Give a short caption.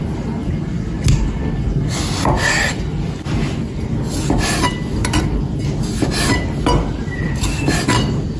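A chef's knife cutting through tomatoes on a wooden cutting board.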